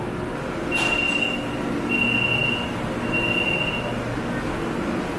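Elevated BTS SkyTrain at a station platform: a steady low running hum, a sharp clank about half a second in, then three high, steady beeps of the same pitch, evenly spaced.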